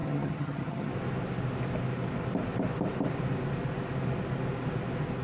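Four quick light knocks in a row, about two and a half seconds in, over faint room tone, with a short high blip near the end.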